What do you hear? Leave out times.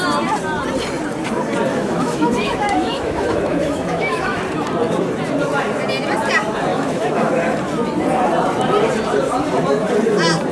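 Overlapping chatter of a group of teenage girls talking at once.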